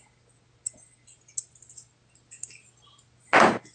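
A few faint, scattered clicks and clinks as a row of watercolour half pans is handled and set down on a table, followed by a short louder sound near the end.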